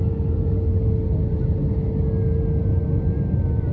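Cabin noise of an Airbus A320 descending on approach with flaps extended: a steady, loud rumble of engines and rushing air under a constant mid-pitched hum.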